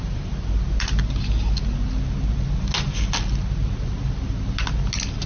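A snap-off utility knife blade scraping the edge of a translucent glycerin soap bar, making short, sharp clicking scrapes in small clusters: a pair about a second in, two around three seconds, and a quick run of several near the end.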